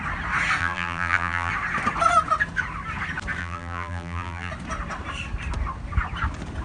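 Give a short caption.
A large flock of broiler chickens clucking and cheeping continuously, with many short calls overlapping.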